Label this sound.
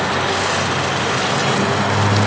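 airplane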